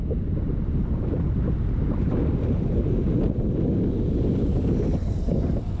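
Loud wind buffeting the microphone of a camera on a moving bicycle: a steady low rumble.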